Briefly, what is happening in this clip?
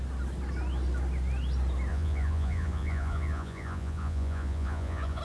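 Wild turkey tom gobbling several times, each gobble a quick rattling run of notes, over a steady low rumble.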